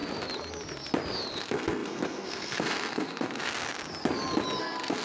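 Fireworks display bursting overhead: a rapid, irregular run of sharp bangs, about two or three a second. Short falling whistles come again and again between them.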